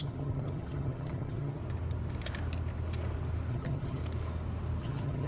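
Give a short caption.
Pliers and a metal hose clamp being handled on a coolant hose: scattered sharp clicks and taps over a steady low hum.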